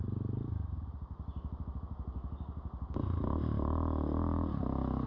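Dirt bike engine running at low revs with a fast, even chugging. About three seconds in, an abrupt jump to a louder, steadier engine note with a slightly wavering pitch as the bike works up a rocky climb.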